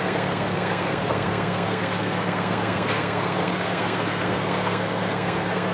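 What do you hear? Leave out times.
Off-road jeep's engine running steadily at low speed as it wades axle-deep through floodwater, under a constant rush and slosh of water against the vehicle.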